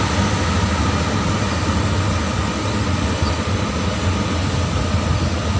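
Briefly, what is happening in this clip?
Freight train departing: a WAG-9 electric locomotive hauling a rake of flat wagons, with a steady rumble of steel wheels on the rails and a faint steady hum.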